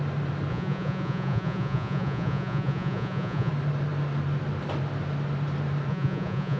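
Biological safety cabinet's blower running, a steady low hum with a rush of airflow. A single faint click about four and a half seconds in.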